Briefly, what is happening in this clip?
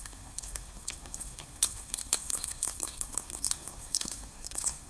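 Close-miked ASMR mouth sounds.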